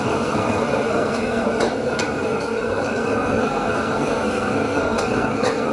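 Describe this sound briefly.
Steady rushing noise of a high-flame gas wok burner and the kitchen exhaust hood, with scattered clanks and scrapes of metal utensils against a wok during stir-frying.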